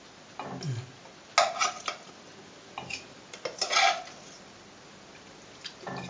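A metal fork scraping and clinking against a pot and a china plate in several short strokes, as pieces of pumpkin-filled pasta are lifted out and laid down.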